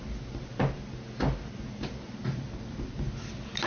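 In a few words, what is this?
coloured pencils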